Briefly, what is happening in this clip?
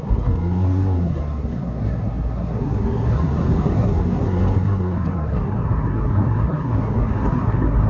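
Car driving across a level crossing and on along the road: steady low engine and tyre rumble.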